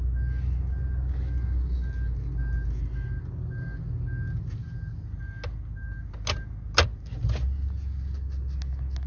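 Ford F-250 pickup's engine idling, heard from inside the cab, with an in-cab warning beep repeating about twice a second. The beeping stops about six and a half seconds in, amid a few sharp clicks and knocks, and the engine drone then settles to a lower, steadier note.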